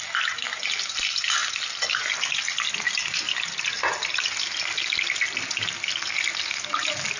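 A single coated chicken wing deep-frying in hot oil in a steel karahi: a steady sizzle full of small crackles and popping bubbles.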